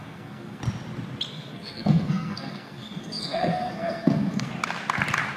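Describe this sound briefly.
Basketball bouncing and thudding on a wooden gym floor during a game, with sneakers squeaking and players calling out.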